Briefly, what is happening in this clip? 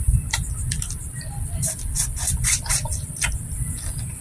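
Wet mouth sounds of someone eating boiled blue crab: irregular lip smacks and sucking clicks as meat and seasoning are sucked off the fingers and shell, over a steady low rumble and high hiss.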